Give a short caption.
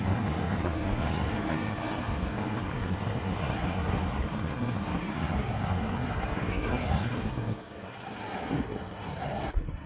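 Road traffic on a busy city street, cars and buses passing close by.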